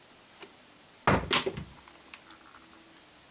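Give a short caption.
Clear plastic packaging and a plastic bag crinkling and crackling as hands unwrap them, in scattered bursts.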